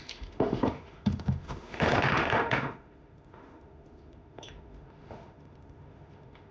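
A few sharp knocks and clicks of tableware on a dinner table, then a loud rustling burst of just under a second about one and a half seconds in, as someone moves close against the camera. After that the room is quiet, with only a faint tick or two.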